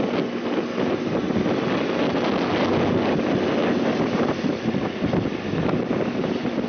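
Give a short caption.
Small tugboat's engine running steadily under load as it tows a speedboat, with churning wash and wind buffeting the microphone.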